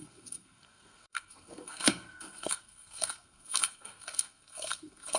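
Small fish being mixed by hand with turmeric in a steel bowl: wet squishing sounds, about two a second, starting about a second in.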